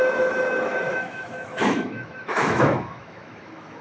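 Door-closing warning tone on an MTR East Rail Line platform, a steady two-pitch tone that stops about a second in. It is followed by two short sliding rushes as the train doors and the automatic platform gate doors slide shut.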